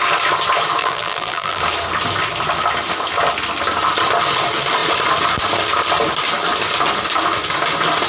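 Garlic, curry leaves and mustard seeds sizzling in hot sesame oil in a clay pot: a steady sizzle full of fine crackles.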